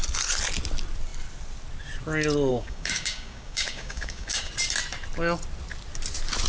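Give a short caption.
Scattered sharp clicks, knocks and light metallic rattles of handling around a metal livestock creep feeder, with a few short wordless vocal sounds from a man, one falling in pitch.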